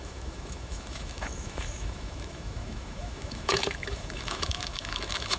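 A small fish dropped into a plastic bucket of water: one short splash about three and a half seconds in, followed by a run of light clicks and rustles.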